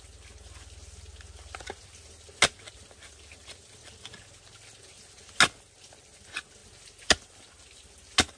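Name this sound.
tool strikes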